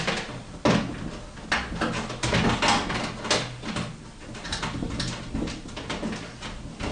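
Irregular light clicks and knocks of hands fitting aquarium equipment and its power cords, with a sharper knock about half a second in and another about two and a half seconds in.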